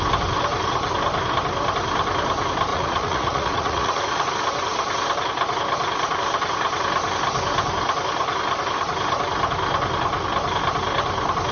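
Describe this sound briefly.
Diesel railcar engine idling steadily, a low throbbing rumble with a steady hum over it.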